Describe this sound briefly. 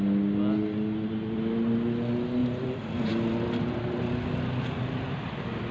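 A motor vehicle engine on a busy road accelerating.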